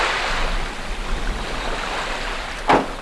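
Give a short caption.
Small waves washing onto a sandy beach.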